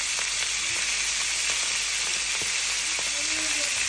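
Skewered chicken tikka kebabs sizzling steadily in a hot ridged grill pan, with a few light pops from the spattering marinade and fat.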